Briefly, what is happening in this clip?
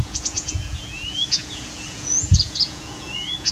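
Blyth's reed warbler singing: a long, unbroken run of short, varied notes, some repeated several times. A few low rumbles break in.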